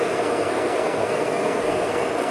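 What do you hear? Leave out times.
Bombardier Dash 8-300's Pratt & Whitney Canada PW123 turboprop engines and propellers running, heard from inside the cabin as a steady drone.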